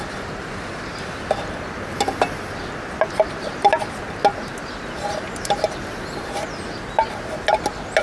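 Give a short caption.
Wooden spoon scraping and knocking against the inside of a small metal pot, an irregular string of sharp clicks and taps, some with a brief metallic ring.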